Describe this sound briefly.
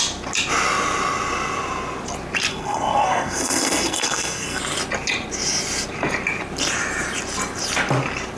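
Close-up eating sounds: chewing, with a spoon and other utensils clicking and scraping against dishes and an earthenware ttukbaegi stew pot in many short, irregular taps.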